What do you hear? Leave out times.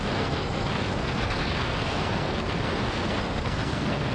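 Steady, loud rumble of wind buffeting the microphone, with no clear engine note or other sound standing out.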